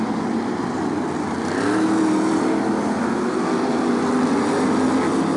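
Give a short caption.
BriSCA F1 stock cars' V8 engines racing, several cars at once, revving up and falling back over and over as they go round the track.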